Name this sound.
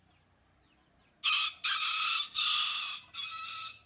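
rooster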